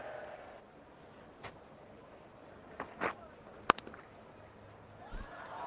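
Cricket bat striking the ball once, a single sharp crack about three and a half seconds in, over faint ground ambience.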